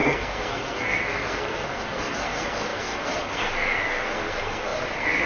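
Four short bird calls spaced a second or more apart, faint over a steady background hiss.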